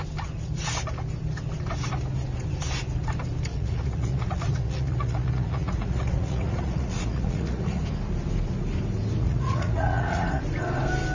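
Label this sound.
chicken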